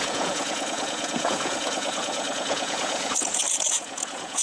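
A fishing reel winding in line on a hooked fish, a fast, even mechanical whirring, with a few sharp high clicks from about three and a half seconds in.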